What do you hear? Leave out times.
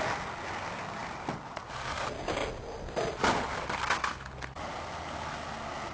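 Skateboard wheels rolling on concrete, broken by several sharp, loud board pops and landing slaps.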